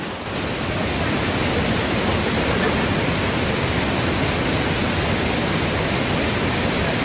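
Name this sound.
waterfall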